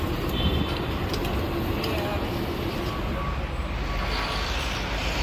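City street traffic: a steady low rumble of passing cars, with a hiss swelling near the end.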